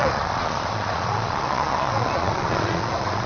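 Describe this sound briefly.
Indistinct, distant voices of soccer players and people on the sideline calling across an open field, with no clear words, over a steady low hum.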